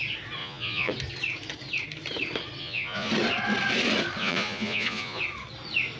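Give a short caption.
Dry rice-husk bedding rustling and pouring as a plastic cat-litter scoop digs into it and tips it out, in two louder spells.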